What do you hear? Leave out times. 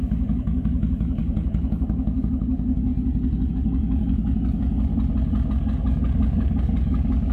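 A freshly swapped-in 350 small-block Chevy V8 in an OBS Chevy pickup idling steadily. It is heard first at the engine bay with more hiss.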